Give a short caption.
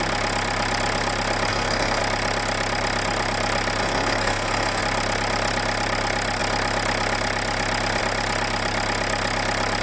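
Renault 1.5 dCi (K9K) 90 hp four-cylinder common-rail turbodiesel idling steadily, still cold after a start at −7 °C, heard close up from the open engine bay.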